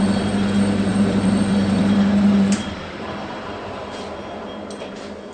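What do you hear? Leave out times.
Belt-driven lathe of a Warco WMT800 lathe-mill combo running with a steady electric-motor hum while turning an aluminium billet.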